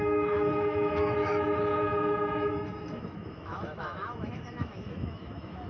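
Train horn sounding one long, steady blast of about three seconds, several pitches together, over the rumble of the coaches running on the track. After the horn stops, the running noise goes on.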